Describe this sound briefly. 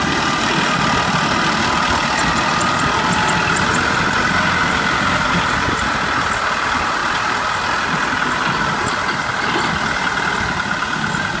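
Kubota farm tractor's diesel engine running steadily as it drives off towing a trailer, growing slowly fainter.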